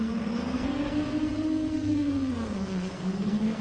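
A 9-inch FPV quadcopter's motors and propellers buzzing loud and close in flight. The pitch climbs in the first second, holds, dips near the three-second mark and rises again as the throttle changes.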